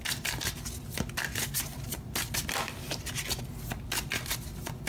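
A tarot deck being shuffled by hand: a quick, irregular run of soft card slaps and flutters, with one sharper slap about halfway through.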